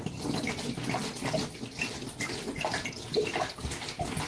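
Water pouring from an upturned glass wine bottle and splashing into a plastic tub, a steady stream.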